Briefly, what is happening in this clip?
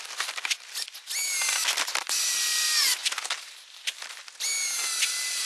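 Plastic tarp rustling and crinkling as it is pulled and folded over a log roof.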